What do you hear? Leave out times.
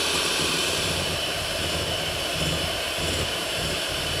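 Electric hand mixer running steadily at speed, its two wire beaters whipping egg whites and sugar into meringue in a glass bowl.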